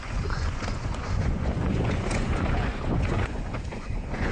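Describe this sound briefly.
Mountain bike descending a dirt trail at speed: wind buffeting the microphone over tyres rolling on dirt, with frequent knocks and rattles as the bike goes over bumps.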